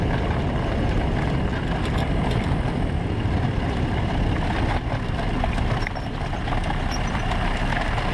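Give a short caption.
Bautek Skycruiser microlight trike's engine and pusher propeller running at low power while the trike taxis on a grass strip.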